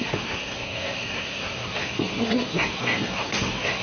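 Small dogs at play: a few brief, faint whimpers from a dog a little past halfway, then a single sharp click near the end.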